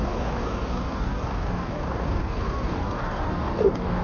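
Street traffic: a car driving past at an intersection, heard as a steady low road rumble.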